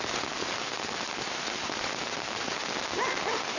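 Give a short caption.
Steady rain, a dense patter of drops.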